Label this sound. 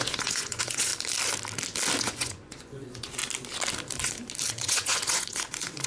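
card pack wrapper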